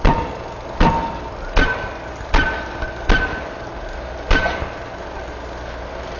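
A run of seven sharp, hammer-like strikes at a steady pace, about one every three-quarters of a second, that stop about four seconds in. Under them run a steady hum and a thin held tone that steps up in pitch about a third of the way through.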